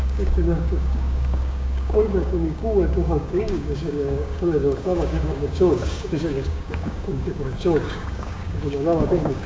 tallinn, inside linnahall, on stage with the architect.
Tallinn, Estonia